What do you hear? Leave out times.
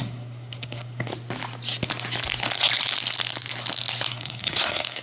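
Hockey card pack wrapper being torn open and crinkled by hand, in three spells of crackling.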